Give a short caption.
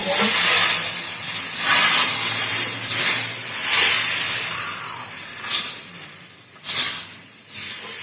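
Palm-fruit and rice-flour batter sizzling in a little oil on a hot tawa, the hiss slowly dying down.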